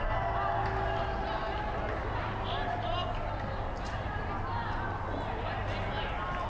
Outside South Hall North Entrance. Set on top of the short wall dividing the bike storage from the pathway. Facing West towards South Hall Quad. Sunny and warm out.
Placed about 4ft off the ground on a small tripod. No dead cat used.